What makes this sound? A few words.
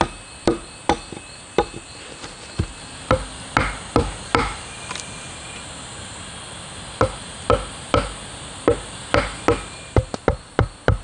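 chopping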